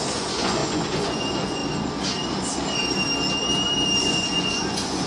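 Cabin sound of a New Flyer D40LFR transit bus with its Cummins ISM diesel running. A high, steady brake squeal starts about a second in, steps slightly higher halfway through and stops near the end, as the bus slows.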